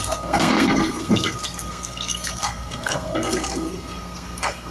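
Wooden spoon stirring chicken pieces in a thick tomato sauce in a pan: faint wet squelches and soft scrapes, strongest in the first second and a half.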